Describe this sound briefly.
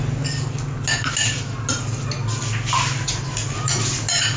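Spoons and forks clinking and scraping on plates, and a serving spoon knocking in a metal cooking pot, in scattered sharp clinks. A steady low hum runs underneath.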